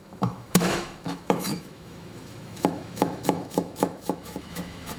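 Chef's knife striking a wooden chopping board: a few separate sharp knocks as garlic cloves are smashed with the blade, then a quicker run of chopping knocks, about three to four a second, as the garlic is minced.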